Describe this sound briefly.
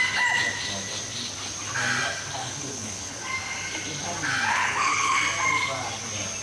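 Rooster crowing.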